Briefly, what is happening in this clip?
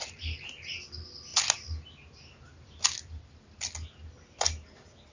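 Caged spotted dove preening right at the microphone.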